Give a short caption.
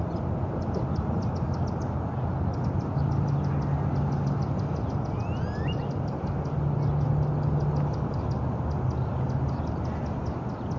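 Street-side outdoor ambience: a steady low rumble, with faint high chirping trills now and then.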